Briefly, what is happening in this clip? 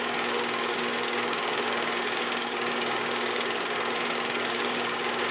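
An 8mm film projector running: a steady mechanical whirr and rapid clatter of the film transport, with a constant hum.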